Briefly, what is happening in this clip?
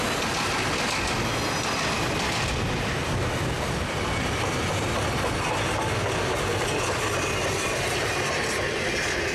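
Intermodal freight train passing close by, its wheels clattering over the rail crossing diamond in sharp clicks.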